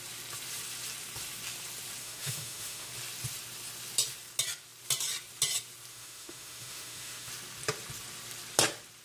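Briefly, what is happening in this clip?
Garlic, onion and tomatoes sizzling steadily in butter in a frying pan while a cooking utensil stirs them, knocking and scraping against the pan in irregular clusters of sharp clicks.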